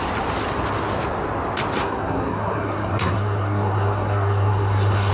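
Two sharp snaps, about a second and a half apart, as a knife cuts through rhubarb stalks, over a steady low hum.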